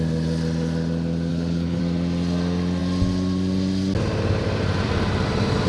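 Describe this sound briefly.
Motorcycle engines heard as several bikes ride past one after another through hairpin bends, the engine pitch falling and rising as they slow for the curve and accelerate out. The sound changes abruptly a few times as one bike gives way to the next.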